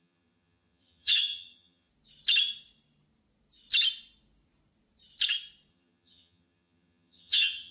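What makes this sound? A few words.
bird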